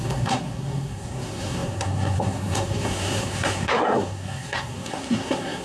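Scattered clicks, taps and a short rattle from a screwdriver and small screws being worked out of a scooter's plastic front fender, the loudest about three and a half seconds in, over a steady low hum.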